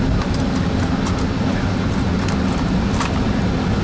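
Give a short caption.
Steady low rumble of a Metrolink commuter train running along the track, heard from inside the passenger coach, with scattered light clicks and rattles.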